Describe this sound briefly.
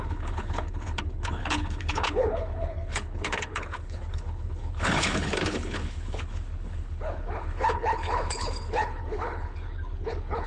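A dog whining on and off in wavering high tones, over a steady low hum, with scattered clicks and knocks.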